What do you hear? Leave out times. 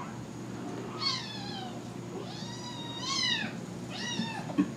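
Young kittens mewing.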